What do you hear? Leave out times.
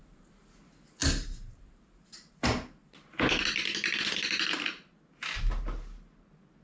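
Darts striking a dartboard lying flat on a table.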